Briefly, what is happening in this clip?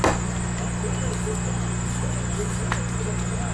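Steady low electrical hum of studio equipment.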